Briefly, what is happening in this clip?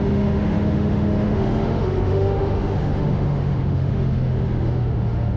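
Ducati Diavel motorcycle engine running under way at fairly steady revs. Its note rises and falls gently with the throttle.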